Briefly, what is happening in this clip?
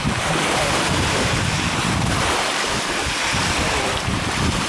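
Lake waves lapping with wind blowing across the microphone, a steady rushing noise.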